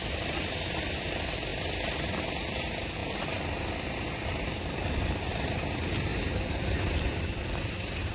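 Steady outdoor noise of wind on the microphone over a low, uneven rumble, with a slightly stronger gust of rumble near the end.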